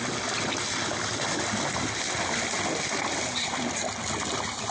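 Two pugs paddling and splashing through shallow floodwater: a continuous wash of churned water with many small slaps and splashes.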